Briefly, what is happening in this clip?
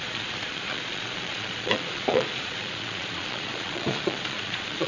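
Shredded cabbage frying in a steel kadai: a steady low sizzle.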